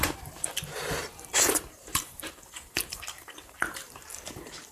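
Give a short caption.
Two people eating rice and curry by hand from steel plates: chewing, lip smacks and fingers working the food on the plates, with scattered sharp clicks.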